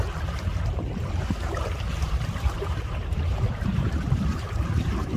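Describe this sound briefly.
Sea water rushing and splashing against an inflatable kayak as it moves along.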